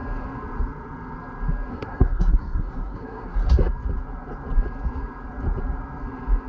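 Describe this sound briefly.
Squeegee strokes spreading wet resin through fibreglass cloth on a surfboard rail: soft scrapes and low rumbling bumps over a steady hum.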